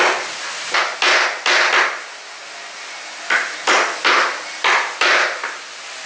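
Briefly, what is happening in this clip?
Claw hammer striking wooden frame pieces to knock them together.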